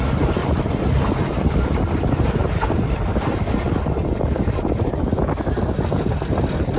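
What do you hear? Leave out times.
Steady wind rumbling on the microphone in an open boat on choppy lake water.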